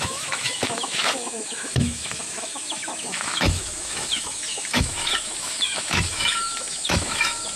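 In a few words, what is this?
digging bar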